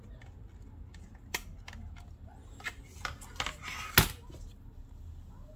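Plastic clicks and a short scraping rustle as a tablet's screen is handled and lifted off its frame, with one sharp snap a little over three and a half seconds in.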